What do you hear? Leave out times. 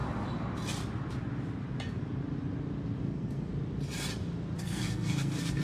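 Broom sweeping dry leaves and litter into a dustpan on bare dirt ground.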